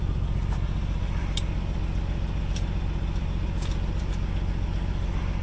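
A semi truck's diesel engine idling steadily, a low hum heard from inside the sleeper cab. A few light clicks come from the gun's metal parts being handled.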